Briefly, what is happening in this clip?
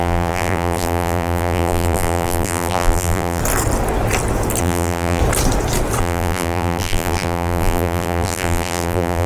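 A person chewing mouthfuls of rice and chicken liver and gizzard curry close to the microphone: steady wet mouth clicks and smacks, many small ones in quick succession with no pause.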